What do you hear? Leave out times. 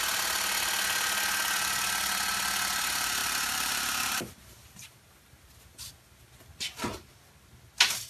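Corded electric knife running steadily as it cuts through a thick block of upholstery foam.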